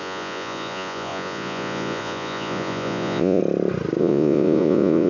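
A small engine running with a steady, finely pulsing buzz; it cuts in loudly about three seconds in, over steady outdoor background hiss.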